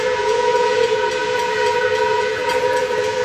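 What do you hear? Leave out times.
Steam whistle of Iowa Interstate 6988, a Chinese QJ-class 2-10-2 steam locomotive, blowing a chord of several notes as it approaches: long blasts.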